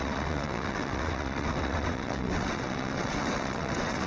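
Steady rushing noise of river water and wind around a boat, with a low steady hum that fades about halfway through and one brief louder thump about two and a half seconds in.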